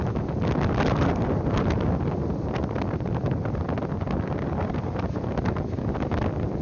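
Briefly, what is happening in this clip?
Strong gale wind buffeting a phone's microphone: a loud, steady low rumble broken by constant gusty crackles, with storm surf breaking against a seawall underneath it.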